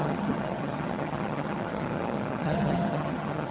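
Steady low background rumble of a lecture room during a pause in the talk, with a short stretch of a man's indistinct voice about two and a half seconds in.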